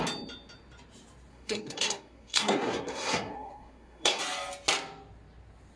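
Metal parts of an old table saw being handled: clanks and scrapes as the orange blade cover is taken off around the blade and set down on the table top. The sound comes in four short bouts, the first with a brief ringing.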